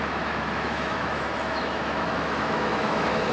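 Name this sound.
engineering machinery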